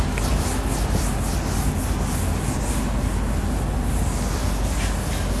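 Whiteboard duster rubbing across the board as it is wiped clean, over a steady low room hum.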